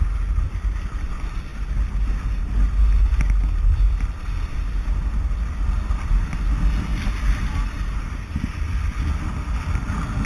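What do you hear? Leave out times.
Skis sliding and scraping over packed snow, with wind buffeting the camera microphone in a low, uneven rumble.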